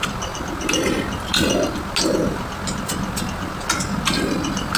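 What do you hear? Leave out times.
A person chewing fried chicken with the mouth open: irregular wet smacking and clicking mouth sounds over a steady low background noise.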